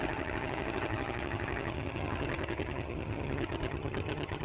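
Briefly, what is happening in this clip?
Vintage farm tractor engines running under load while pulling ploughs through soil.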